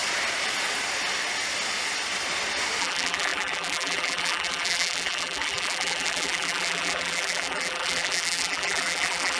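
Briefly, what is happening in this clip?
Pratt & Whitney Canada PW150A turboprop of a Bombardier Dash 8 Q400 starting up: a steady turbine rush and whine.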